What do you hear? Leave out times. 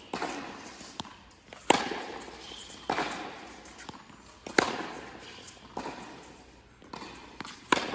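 Tennis rally in an indoor tennis hall.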